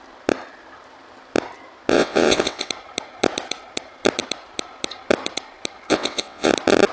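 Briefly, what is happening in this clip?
Fingers gathering and mixing rice and dal on a steel plate, clicking and scraping against the metal in a loose run of sharp ticks.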